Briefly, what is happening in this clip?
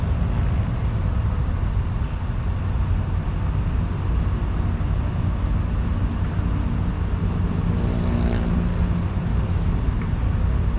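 Steady low rumble of distant engines.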